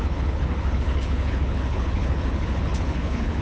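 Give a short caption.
Diesel locomotive engine running with a heavy, steady low rumble as it pulls a passenger train out of the station.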